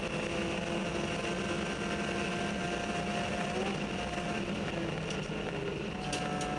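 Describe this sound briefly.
BMW E46 M3 race car's straight-six engine heard from inside the cockpit under hard acceleration, its pitch climbing steadily through the revs.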